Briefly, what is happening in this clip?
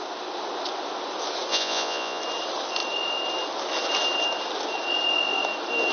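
A handheld voice recorder playing back a recording made on a moving light-rail trolley, heard through its small speaker.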